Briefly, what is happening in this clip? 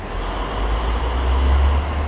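SNCF BB 67400-class diesel locomotive standing at the platform with its diesel engine running.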